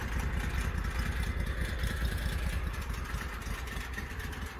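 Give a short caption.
DuroMax 713cc V-twin engine, run for the first time on its newly fitted Mikuni carburetor with no air filter, starts suddenly and runs.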